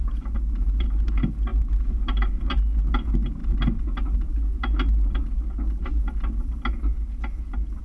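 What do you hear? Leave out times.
Toyota FJ Cruiser crawling over a rocky dirt trail, heard through a hood-mounted GoPro as a muffled, steady low rumble of engine and running gear, with frequent clicks and knocks as rocks and bumps jolt the truck.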